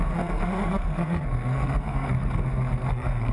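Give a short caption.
Radio-controlled scale offshore racing catamaran running at speed on open water.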